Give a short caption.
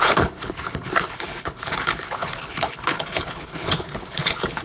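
Cardboard packaging handled and pulled open by hand: an irregular run of sharp clicks, scrapes and rustles as the box flaps are worked open and a moulded pulp insert is pulled out.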